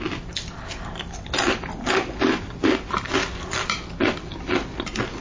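Close-miked chewing of crunchy Flamin' Hot Cheetos mixed into spicy ramen: a run of sharp crunches, about two a second, starting one and a half seconds in.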